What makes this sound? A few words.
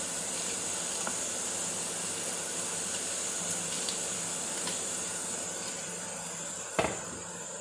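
kitchen hiss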